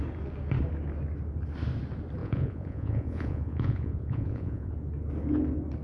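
A football being kicked and juggled, each touch a sharp thud: three thuds, irregularly spaced, the last the loudest.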